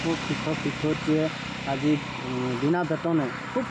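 A man speaking Assamese into reporters' microphones, in short phrases with brief pauses, over a steady low background hum.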